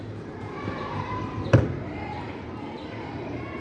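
A single sharp wooden knock a little before the middle: the lid of a small wooden box dropping shut. Faint voices murmur underneath.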